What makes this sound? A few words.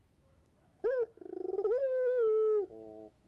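dove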